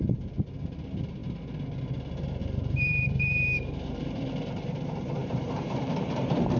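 7¼ inch gauge miniature steam locomotive approaching with its passenger train, a low rumble growing louder, with two short toots on its whistle about halfway through.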